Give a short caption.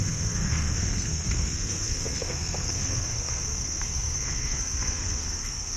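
Steady high-pitched drone of an insect chorus, unbroken and even in level, with a few faint ticks over it.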